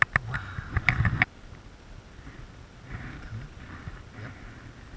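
Water splashing and slapping as a big fish is released by hand into a shallow river: a quick run of sharp splashes for about a second and a half, then only a faint hiss of moving water.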